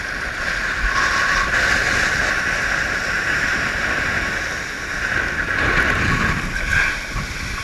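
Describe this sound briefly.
Water rushing and splashing against a windsurf board as it sails through shallow surf and foam, with wind on the microphone.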